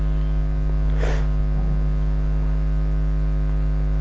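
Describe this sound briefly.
Steady electrical mains hum with its stack of overtones, with a few faint clicks or knocks.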